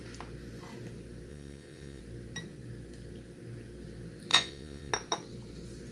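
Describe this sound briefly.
Dishes and cutlery clinking: a handful of separate light knocks with a short ring.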